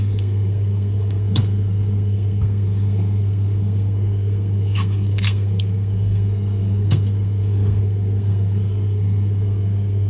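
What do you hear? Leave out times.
Scattered light clicks and taps from Holden's red plastic tube strawberry huller as it is pushed through strawberries and handled, about a dozen sharp ticks over a steady low hum.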